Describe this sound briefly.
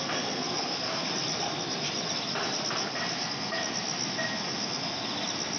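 Insects chirring in the trees: a steady, high-pitched pulsing trill that repeats evenly throughout.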